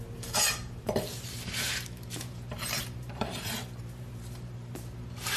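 Chef's knife on a wooden cutting board: a few scattered strokes, then a longer rasping scrape near the end as the blade gathers chopped spinach off the board.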